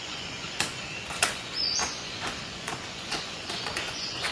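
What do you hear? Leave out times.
Light clicks, taps and rustles of painted card pieces being handled on a wooden frame tied with string, with a few brief faint high chirps.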